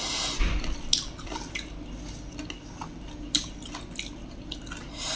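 Close-up wet eating sounds as sour pickled fruit is chewed: scattered smacks and clicks, with a short hissing slurp near the start and another near the end.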